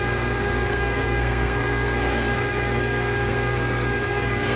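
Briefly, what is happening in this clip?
Steady machine hum with a constant whine of several tones, from the Omax waterjet's pump running.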